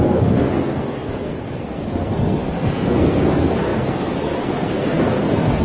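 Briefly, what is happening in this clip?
Ocean surf.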